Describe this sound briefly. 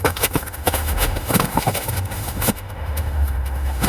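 A cardboard box being handled and a rolled mat pulled out of it: irregular rustling, scraping and sharp taps.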